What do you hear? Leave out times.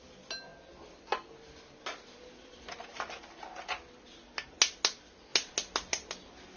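A chopstick clicking and scraping against a cracked eggshell as the raw egg is stirred and poured out, in a quick run of light ticks. Scattered clicks follow.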